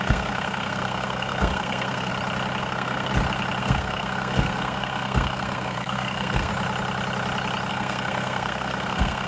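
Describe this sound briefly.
Tractor engine idling steadily.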